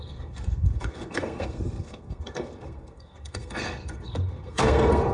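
Small metal clicks and scrapes of needle-nose pliers working a spade connector on an AC run capacitor's terminal. About four and a half seconds in comes a louder scraping rattle, just under a second long, as the fan wire's connector is pulled off the terminal.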